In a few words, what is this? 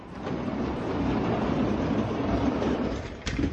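toy trucks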